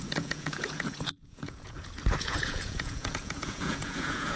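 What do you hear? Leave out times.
Handling noise on a small fishing boat: scattered clicks and knocks over a low rumble.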